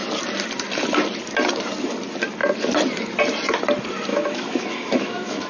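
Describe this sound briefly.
Wooden spatula stirring taro root pieces in a tomato-onion masala in a metal pressure cooker, knocking and scraping against the pot at irregular intervals over the sizzle of the masala.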